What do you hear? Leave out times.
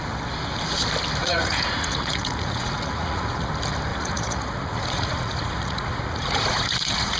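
Steady low outdoor rumble of wind on the microphone at the water's edge.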